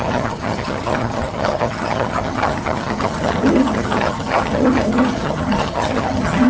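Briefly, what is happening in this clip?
Racing pigeons pecking grain from a wooden trough feeder, a dense patter of small beak clicks.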